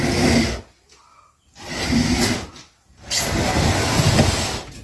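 A sofa section dragged across a tiled floor in three long scrapes, with short pauses between the pulls.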